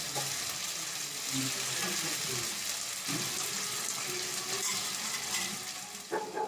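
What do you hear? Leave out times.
Cauliflower florets sizzling as they fry in hot oil in a kadai, the oil spitting from the water on the florets, with a steel spatula scraping and clicking against the pan as they are stirred.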